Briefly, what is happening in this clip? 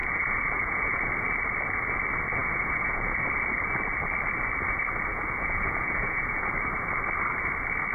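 Steady rushing whoosh of a large swarm of Mexican free-tailed bats flying out of the cave, their massed wingbeats blending into one continuous noise.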